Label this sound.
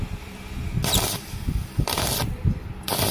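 arc welder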